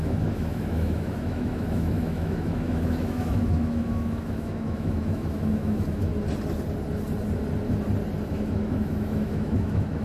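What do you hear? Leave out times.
Konstal 105Na tram heard from inside the car while running: a steady rumble of wheels on rail with a low hum from the traction gearing and DC traction motors.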